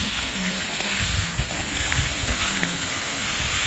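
Dry harvested rice stalks rustling as they are gathered and bundled by hand, with faint distant voices.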